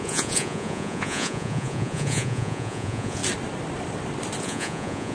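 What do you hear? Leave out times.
Kitchen knife chopping fresh parsley on a wooden cutting board: a dozen or so short cuts at irregular intervals over a faint steady hiss.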